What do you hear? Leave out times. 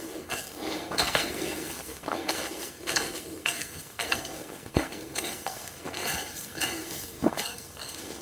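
Triangular hoe blade scraping and chopping into dry, stony soil.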